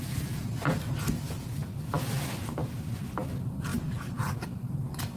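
Kitchen knife chopping boiled pork into cubes on a wooden cutting board: a run of irregular knocks of the blade striking the board, the sharpest about a second in.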